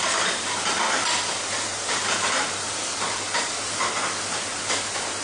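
Food sizzling in a hot pan on a gas range while a metal utensil stirs and scrapes it in irregular strokes.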